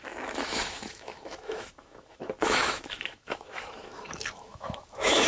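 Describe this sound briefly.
Close-miked eating: slurps of black bean noodles (jajangmyeon) and crunchy bites and chewing of sauced fried chicken, in irregular loud bursts with quieter chewing between.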